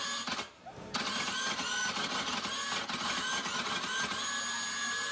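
Loud recorded soundtrack for the dance routine, played over the stage's PA speakers. It cuts out briefly twice near the start and ends in a rushing burst of noise.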